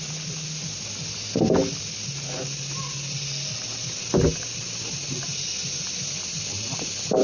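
Sawn wooden boards knocking against each other and the log as they are handled: three sharp wooden thuds, about one and a half, four and seven seconds in, the last the loudest, over a steady high hiss.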